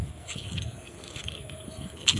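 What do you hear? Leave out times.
Footsteps on railway track ballast gravel: irregular low crunches with a few sharper clicks.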